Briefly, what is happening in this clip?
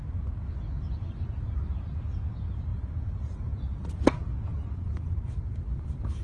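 Tennis racket striking the ball on a serve.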